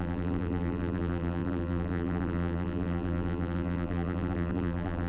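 KTM EXC enduro motorcycle's engine running under throttle at a fairly steady pitch while ridden, heard close up from the bike, with a rushing noise over it.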